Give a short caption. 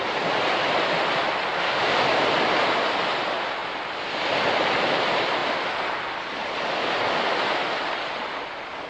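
Small waves washing onto a shore.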